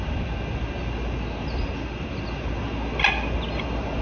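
An RF meter's audio output picking up an airport radar: a faint steady hiss broken by one short, sharp pulse about three seconds in. The pulses come every four seconds, one each time the radar's rotating beam sweeps past.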